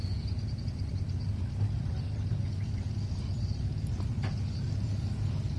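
Steady low machinery rumble, with a faint click about four and a half seconds in.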